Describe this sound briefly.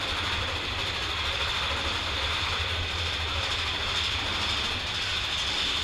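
Big Thunder Mountain Railroad mine train roller coaster running through a tunnel: a steady rumble and rattle of the cars on the track.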